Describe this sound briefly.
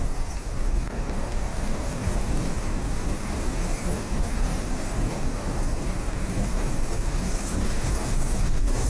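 Steady rushing noise on the microphone of a camera carried by a flying quadcopter, from wind and rotor wash, with low rumbling gusts that swell several times.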